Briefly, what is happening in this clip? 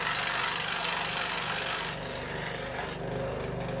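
Electric scroll saw starting up and running steadily, its reciprocating blade cutting 1/8-inch plywood.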